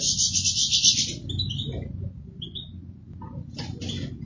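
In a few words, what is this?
goldfinch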